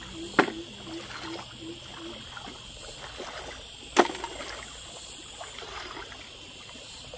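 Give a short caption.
Water splashing and sloshing in uneven bursts, with a few sharp knocks, over a steady high-pitched hiss.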